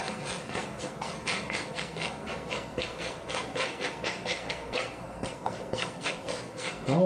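Plastic food cup being shaken and tapped upside down over a paper bowl to work its contents out: a quick, even run of light taps, about four or five a second. A short hum-like vocal sound comes near the end.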